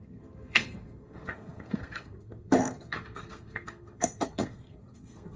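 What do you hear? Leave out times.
A handful of sharp plastic clicks and knocks, with softer rustling between, as a tube of Liquitex Basics acrylic paint is handled and squeezed upside down into a plastic cup.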